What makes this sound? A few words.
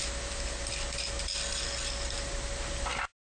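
nut and bolt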